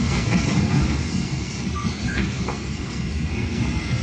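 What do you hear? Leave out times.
Moving passenger train carriage heard from inside: a steady running rumble of wheels on rails, with scattered sharp clacks as the wheels pass over rail joints.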